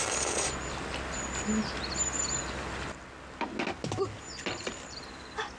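A glass pot lid falls off an electric multicooker and clatters on a wooden camp table in a few sharp knocks, about three and a half seconds in, as the noodle soup spills. Before that, noodles are slurped.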